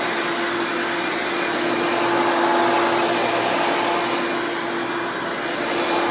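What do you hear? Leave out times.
Hoover Legacy Widepath upright vacuum cleaner, fitted with a Hoover Breathe Easy motor, running loud and steady on carpet.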